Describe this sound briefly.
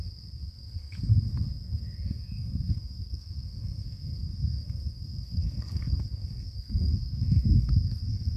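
Insects drone steadily in one continuous high note.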